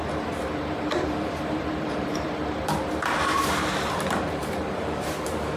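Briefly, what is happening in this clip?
Light plastic clicks from a Miyako KAD-1207 12-inch desk fan as its head is tilted and turned by hand, about four clicks in all.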